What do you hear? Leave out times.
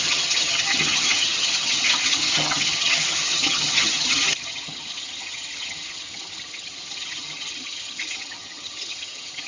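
Tap water running into a bathroom sink as someone washes at it, with small splashes.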